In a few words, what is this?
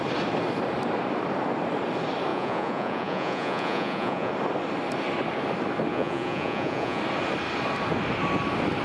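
jet engine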